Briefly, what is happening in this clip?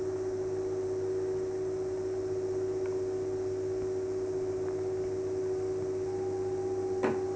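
The Chinon DCM-206 image copier's built-in thermal printer running as it feeds out a printout on thermal paper: a steady hum.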